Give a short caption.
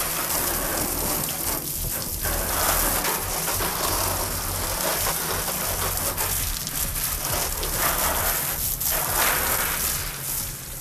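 Pressure washer spraying water against a surface: a dense hiss that swells and eases as the spray moves.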